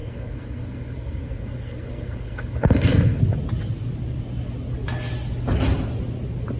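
A single sharp smack of a kicker's foot striking a football off a tee about two and a half seconds in, echoing through the empty arena, followed a couple of seconds later by two fainter thuds. A steady low hum runs underneath.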